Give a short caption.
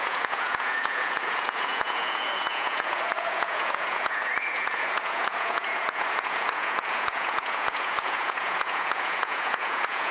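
A crowd applauding steadily, a dense run of hand claps throughout.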